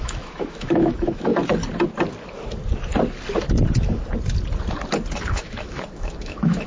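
Irregular knocks, taps and scrapes on a wooden canoe as a hooked mackerel is brought aboard on a multi-hook jig line and the line is pulled in by hand. The louder knocks come about half a second in and again about three and a half seconds in.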